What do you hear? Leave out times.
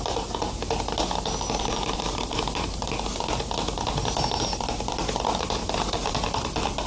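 Fingers tapping quickly on a small hard object: a dense, uneven run of light clicks.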